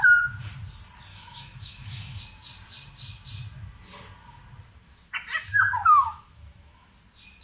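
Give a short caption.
Indian golden oriole calling.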